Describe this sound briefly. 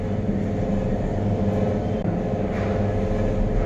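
A steady low hum made of several held tones, with a few faint ticks over it.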